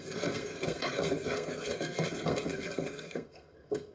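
A metal fork stirring and scraping a dry sugar-and-cinnamon mix around a small bowl. Near the end the steady scraping gives way to a few separate light taps of the fork.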